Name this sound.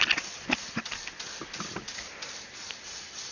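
LEGO model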